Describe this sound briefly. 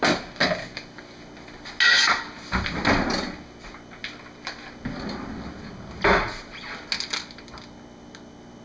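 Knocks and light clicks of soap-making utensils being handled at the mould.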